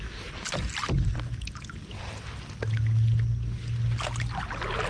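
Kayak paddle splashing in river water as a small child paddles, with a few short sharp strikes. A low steady hum comes in about three seconds in and stops about a second and a half later.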